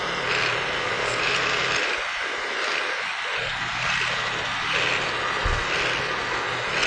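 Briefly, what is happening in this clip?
Milling machine running during drilling into an aluminum block: a steady machine noise with a low hum.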